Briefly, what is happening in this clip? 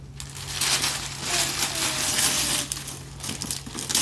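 Gift wrapping paper being torn and crumpled as a present is unwrapped.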